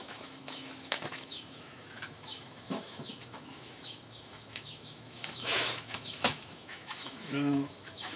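Computer mouse clicks, then a keyboard slid across a wooden workbench and set down with a sharp knock about six seconds in.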